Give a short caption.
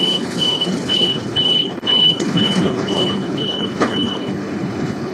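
Electric suburban train.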